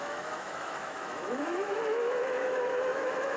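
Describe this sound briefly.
Electric drive motor and drivetrain of a 1/10-scale TRX-4 RC crawler with a Jeep Cherokee pickup body, whining as it drives.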